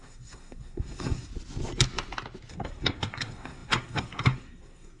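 A key rattling and clicking in a hotel room door's knob lock and the door being worked open: a quick, irregular run of metallic clicks and knocks.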